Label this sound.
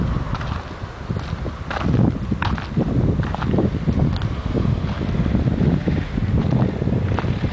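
wind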